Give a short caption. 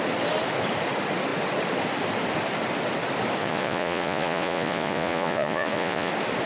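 Shallow river rushing over rocks and stones in a steady, even stream of water noise.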